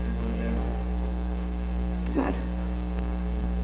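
Steady electrical mains hum, a low constant drone in the sound system, with one short spoken word a little past halfway.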